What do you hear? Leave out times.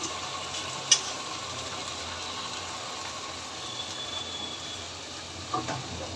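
Yogurt-marinated chicken sizzling in hot spiced onion masala in a pot, a steady frying hiss.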